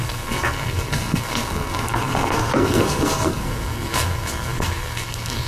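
Plastic seed tray of soil blocks being lifted and handled: scattered light knocks and rustles, the loudest about three seconds in, over a steady low hum.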